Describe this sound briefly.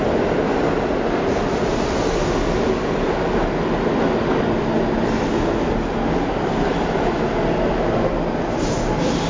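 R46 New York City subway train coming out of the tunnel and pulling into an underground station, running loudly on the rails with a heavy rumble and some clatter from the wheels.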